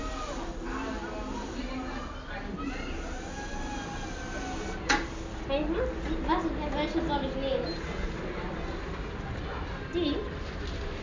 refrath, siebenmorgen, schuhgeschäft, schuhputzmaschine
nachmittags in schuhgeschäft - kind an schuhputzmaschine
soundmap nrw - social ambiences - sound in public spaces - in & outdoor nearfield recordings